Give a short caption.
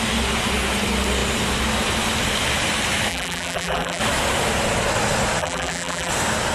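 Steady toll-road traffic noise: tyres and engines of passing vehicles, with a Scania K410 double-decker coach going by at speed.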